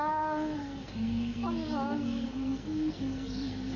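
A baby fussing: two short, falling cries, the first and loudest at the start and a weaker one about one and a half seconds in, over a low wavering hum.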